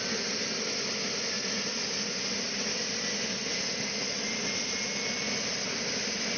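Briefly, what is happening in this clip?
BK 117 rescue helicopter running on the ground with its main rotor turning: the whine of its twin turbine engines and the whoosh of the blades.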